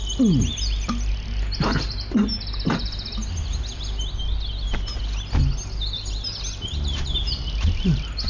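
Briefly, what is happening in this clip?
Rural bird ambience: small birds chirping in repeated short trills.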